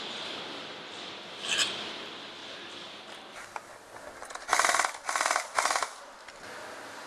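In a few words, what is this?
airsoft gun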